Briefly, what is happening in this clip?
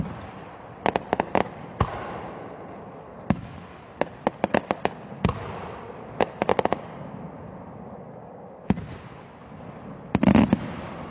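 Aerial firework shells bursting overhead: sharp booms, often several in quick succession, each trailing off into a rolling echo, with a couple of longer hissing swells between them.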